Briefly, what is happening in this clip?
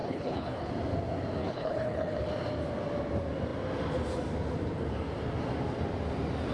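Brussels metro train in an underground station: continuous rumble and wheel noise on the rails.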